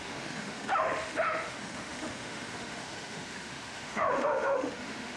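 Border collie barking: two barks about a second in, then a quick run of barks about four seconds in, over the steady splashing of a sheet waterfall pouring into a pool.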